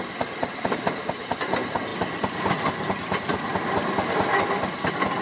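Railroad speeder (track motorcar) running along the rails, heard from aboard: a fast, even beat of sharp ticks, about five a second, over the steady rumble of its wheels on the track.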